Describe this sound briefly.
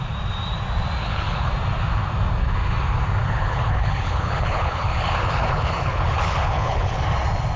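BAe 146-100's four Lycoming ALF502 turbofan engines at take-off power: a high whine rising in pitch over a heavy rumble as the jet rolls down the runway.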